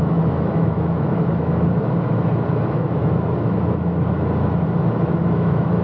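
Motorboat engine running at a steady drone under a constant rush of wind and water.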